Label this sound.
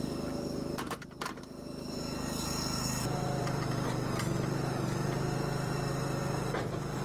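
engine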